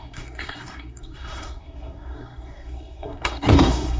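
Milk being poured from a carton into a glass blender jar over strawberries and banana, faint and trickling. About three and a half seconds in, a sudden loud thump, followed by a softer rushing noise.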